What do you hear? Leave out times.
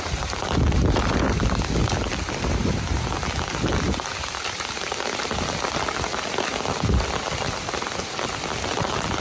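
Heavy rain falling steadily on the ground and surroundings, a dense even hiss. Now and then a short low thud breaks in.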